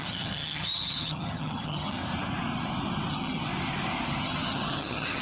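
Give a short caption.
Mixed highway traffic passing close by: a steady rush of tyres and engines from cars, motorcycles, an auto-rickshaw and a truck.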